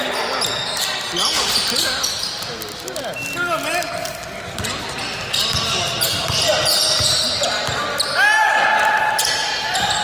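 Basketball being dribbled on a hardwood gym floor, with sneakers squeaking and background voices echoing in the hall; a loud squeal stands out near the end.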